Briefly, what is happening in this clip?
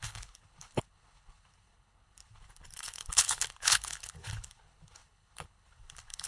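Foil wrappers of 2020-21 Topps Chrome Bundesliga trading-card packs being torn open and crinkled by gloved hands, in three bursts of tearing and rustling with short pauses between.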